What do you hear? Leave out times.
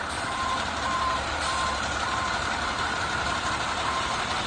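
International DT466E six-cylinder diesel in a 2000 International 4700 dump truck idling steadily.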